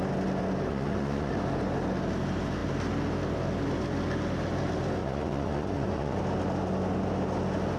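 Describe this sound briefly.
Riding lawn mower engine running steadily while mowing grass, a constant even hum with no change in speed.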